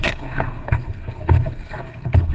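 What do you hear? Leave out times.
Choppy water splashing and slapping against the nose of a stand-up paddleboard as it is paddled, heard up close at water level, in irregular splashes over a low rumble.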